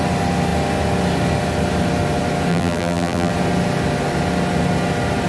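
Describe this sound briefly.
Jaguar rotary screw air compressor running: a steady motor hum with several whining tones above it. The low hum wavers in level.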